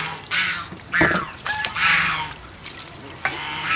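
Domestic fowl calling nearby: a run of short calls, about five in four seconds.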